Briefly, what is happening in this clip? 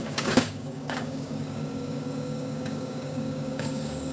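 Brother DCP-L2540DW laser printer running a test print. Its motors hum steadily while a sheet fed from the front is pulled in, with sharp clicks.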